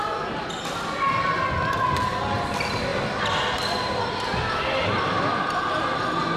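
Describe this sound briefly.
Badminton doubles rally on a wooden indoor court: sharp racket strikes on the shuttlecock and squeaking shoes, with voices and play from other courts echoing around a large sports hall.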